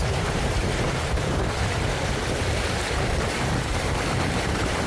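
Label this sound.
wind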